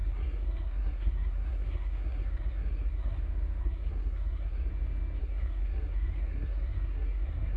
Wenchang Rd., Taitung City - Environmental sounds
Environmental sounds, Noise Station, Birds, Binaural recordings, Zoom H4n+ Soundman OKM II ( SoundMap2014016 -8)